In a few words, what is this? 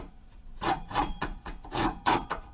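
file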